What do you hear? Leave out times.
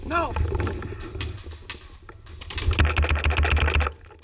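Paintball markers firing rapid strings of shots.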